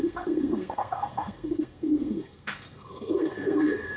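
A dove cooing in a run of soft, repeated low phrases, with a brief higher bird chirp near the end and a single click a little past halfway.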